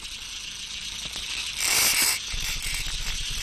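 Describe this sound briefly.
Homemade fischertechnik RC car's drivetrain and wheels rattling and whirring as it drives over paving stones, heard from a camera riding on the car.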